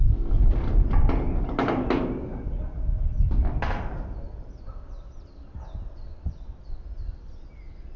Sasino, along Chelst stream - containers collapsed
place revisited after a year. the ship containers have collapsed. warped pieces of their bodies bend and make creepy sounds in the wind. (sony d50)
Poland